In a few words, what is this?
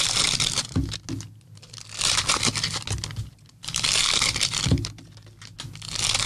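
card pack wrapper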